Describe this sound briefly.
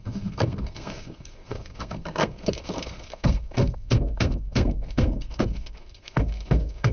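Plastic dashboard trim of a Honda Civic Type R FN2 being pressed and knocked into place by hand over the head unit.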